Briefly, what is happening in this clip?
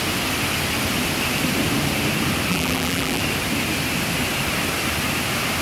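Thunderstorm downpour.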